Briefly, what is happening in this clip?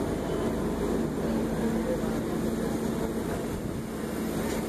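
Close passing of two trains: the coaches of an oncoming express run past on the next track with a steady rushing roar of wheels on rails and wind.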